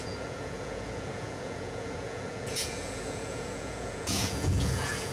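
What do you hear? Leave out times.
Steady running rumble of an M7 electric railcar heard from inside its small restroom.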